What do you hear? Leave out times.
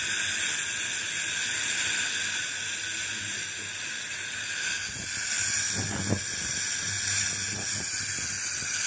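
Vitco V-Bond Shagun milk analyser running a test cycle on a milk sample: a steady hiss with several high whining tones.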